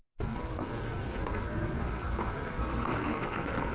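Steady outdoor background noise with a few faint, scattered taps and a brief total dropout of the sound about a quarter-second in.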